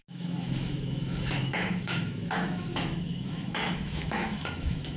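Table tennis ball clicking off rubber paddles and bouncing on a wooden table in a loose, uneven rally: several sharp clicks at irregular gaps over a low steady hum.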